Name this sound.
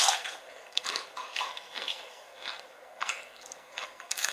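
chip chewing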